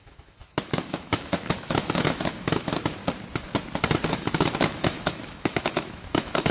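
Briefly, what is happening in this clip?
Aerial fireworks display: rapid, overlapping bangs and crackling.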